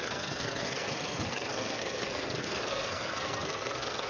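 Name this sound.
tractor engine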